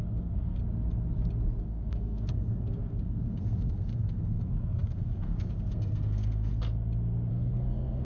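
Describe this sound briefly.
A car's engine and road noise heard from inside the cabin while driving.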